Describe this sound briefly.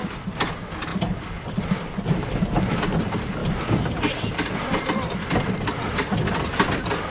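Rolling equipment carts and percussion gear being moved, making a continuous clatter of many small knocks and rattles, with voices in the background.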